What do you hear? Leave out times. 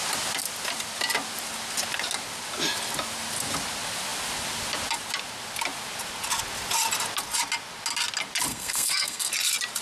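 Metal clicks, clinks and scrapes as a big flat screwdriver prises a seized front brake caliper off its rotor and the worn-out brake pads come loose.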